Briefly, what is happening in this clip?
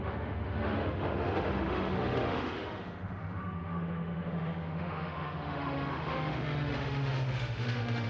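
Piston-engined propeller warbird heard from inside its cockpit, a loud steady engine and slipstream noise.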